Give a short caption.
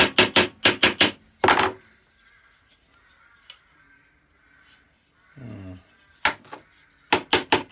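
Small hammer tapping tight saw screws through the wooden handle of an old dovetail saw, in quick runs of light taps with pauses between, the longest run about a dozen taps.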